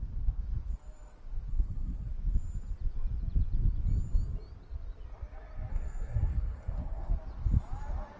away in the distance a faint, echoed sounds of a truck with a big speaker attached to its roof, advertising for or anouncing something, climbing the narrow, winding mountain road.
Quinta Grande, Portugal